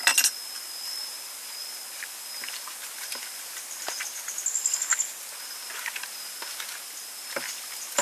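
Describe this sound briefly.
Hands kneading seasoned raw pig intestines in a metal tray, making scattered small clicks, over a steady high-pitched insect drone.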